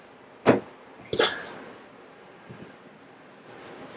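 Two short, sharp knocks about two-thirds of a second apart, from a small bottle and cleaning things being handled on a tabletop, then only faint handling sounds.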